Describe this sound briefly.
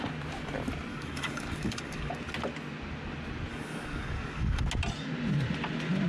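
Wiring and a USB cable being handled and pulled through the dashboard behind a removed head unit: scattered plastic clicks and rattles of connectors.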